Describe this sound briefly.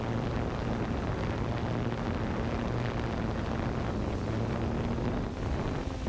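3DR Solo quadcopter's motors and propellers buzzing steadily in flight, heard from its own onboard camera, with wind rushing over the microphone.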